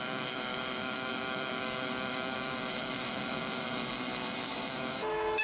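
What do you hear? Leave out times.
Car body plant noise from aluminium body assembly.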